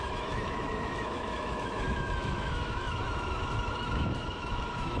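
Electric drive motor and gearbox of a Reely Freemen 1:10 RC crawler whining steadily under load as it crawls up a dirt slope, picked up close by the camera mounted on its roof, over a low rumble.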